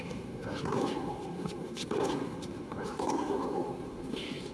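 Tennis rally: a racquet strikes the ball three times, roughly once every second and a quarter, with a short grunt from the player after each hit.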